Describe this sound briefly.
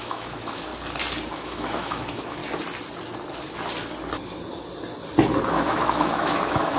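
A pot of macaroni in salted water boiling on a gas stove.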